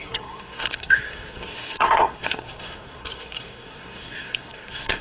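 Knocks and clatter of the wooden table-top trebuchet's arm and trigger cord being handled during setup. The loudest knock comes about two seconds in and a sharp click near the end. Birds chirp in the background, one short call about a second in.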